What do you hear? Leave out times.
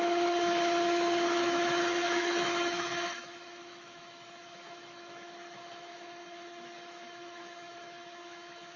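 Electric stand mixer's beaters whipping a gelatin mixture for Maria mole, the motor running with a steady whine.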